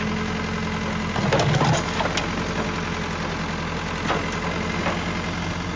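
An engine running steadily at idle, with sharp knocks over it: a quick cluster of knocks about one and a half seconds in, the loudest, and a few single knocks later.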